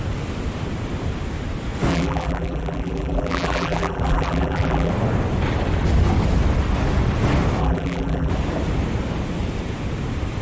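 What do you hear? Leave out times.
Thunderstorm: a steady hiss of heavy rain, with thunder cracking sharply several times and rolling in deep rumbles.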